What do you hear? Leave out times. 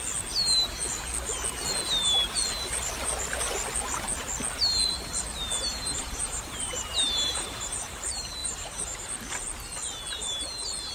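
Outdoor nature ambience: many short, falling bird chirps over a steady, pulsing high insect trill.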